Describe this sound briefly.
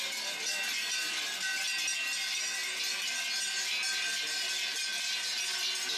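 Large cowbells hung on the necks of a walking herd of cows, many bells ringing and clanging at once in a continuous, overlapping din.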